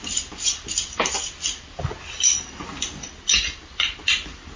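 Small clicks and taps of a field-stripped PSA Dagger Compact 9mm pistol's parts being handled. A run of faint ticks comes first, then a few sharper clicks in the second half.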